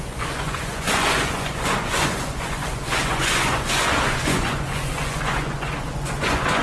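A series of soft scuffing swishes, the loudest about three and a half seconds in, as paint is rubbed and brushed onto a wall and feet shuffle on the floor, over a low steady hum.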